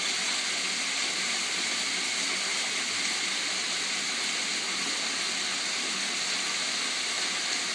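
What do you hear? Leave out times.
Heavy hailstorm with driving rain: a dense, steady hiss of hailstones and rain pouring down.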